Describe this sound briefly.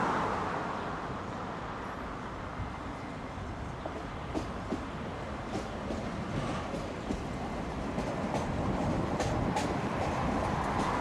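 Trams running along street track, their wheels rumbling on the rails.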